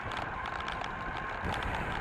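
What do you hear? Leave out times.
Mountain bike rolling fast on asphalt: steady tyre and wind noise with a low rumble on the camera's microphone, and scattered clicks and rattles from the bike.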